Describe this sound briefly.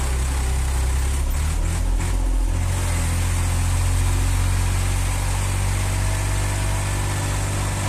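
Massey Ferguson 240's three-cylinder Perkins diesel running steadily at low revs, heard from the driver's seat, as the tractor pulls a load of about three tons.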